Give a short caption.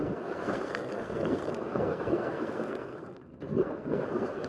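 Vixen Geyser erupting: hot water gushing and splashing in continual surges.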